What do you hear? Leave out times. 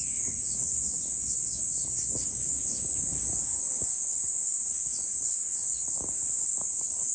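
Evening insect chorus: a steady high-pitched buzzing that does not let up, with a few scattered bird chirps and a low background rumble.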